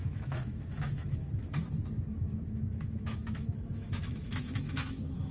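Scattered metallic clicks and clinks as a folding stainless-steel camping grill is handled, lifted out of a canvas bag and turned over. Under them runs a steady low rumble.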